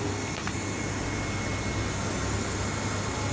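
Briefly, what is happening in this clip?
Steady hum and whir of a running butyl tape production line, its motors and rollers turning continuously, with a strong low electrical hum underneath.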